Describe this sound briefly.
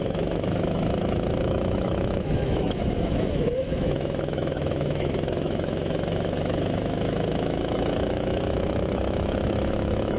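Sodi RT8 rental kart engine heard onboard at racing speed, its pitch climbing along the straights and dropping off into the corners over and over, with wind and road noise.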